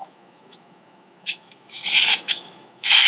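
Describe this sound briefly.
Small metal bakeware handled on a wooden counter: a string of short scrapes and clicks from a miniature square cake pan and a ring cutter.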